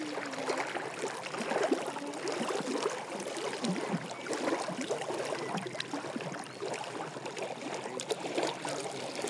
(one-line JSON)
{"title": "Walking Holme Rocks and Ducks", "date": "2011-04-19 13:36:00", "description": "A parabolic recording across the water. Ducks swimming, waves and a family throwing progressively larger stones, rocks and bricks into the water.", "latitude": "53.56", "longitude": "-1.84", "altitude": "247", "timezone": "Europe/London"}